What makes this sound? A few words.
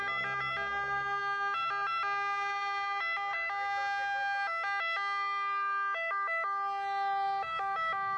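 ambulance siren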